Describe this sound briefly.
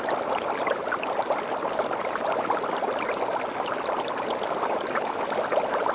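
Steady splashing rush of running, bubbling water in an aquarium, unbroken and even.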